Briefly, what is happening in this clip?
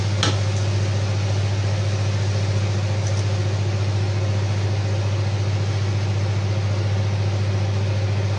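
Chicken breast fillets frying in oil in a grill pan: a steady sizzle over a strong, steady low hum, with a few faint clicks of the metal turner against the pan.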